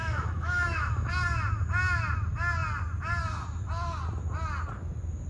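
Crow cawing: a run of about eight evenly spaced caws, roughly one and a half a second, that stop about five seconds in.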